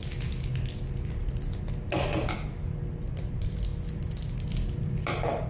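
Scissors cutting open a foil booster-pack wrapper, with the wrapper crinkling. Two sharper, louder crackles come about three seconds apart.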